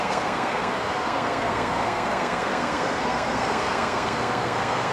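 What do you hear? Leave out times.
Steady rumble of a passenger train running slowly away through the station, with wheel and running noise.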